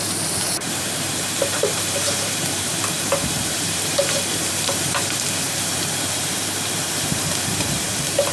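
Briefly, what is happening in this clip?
Sliced onions, bay leaves, cardamom and cinnamon sizzling steadily in hot oil in a kadai, with a few small crackles now and then.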